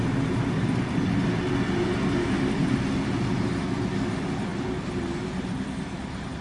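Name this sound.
train carriages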